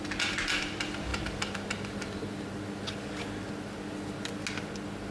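Light clicks and crinkles of a plastic contour sheet and bumper plastic being handled while adhesive is worked around a repair tab. The clicks bunch together about half a second in, and two sharp clicks come near the end, over a steady faint hum.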